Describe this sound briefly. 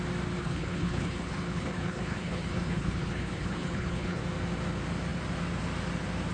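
Claas Lexion and Fendt combine harvesters at work harvesting rapeseed: a steady engine drone over a broad rushing noise.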